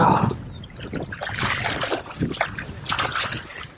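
Water splashing and trickling in irregular bursts as a pike is scooped into a landing net.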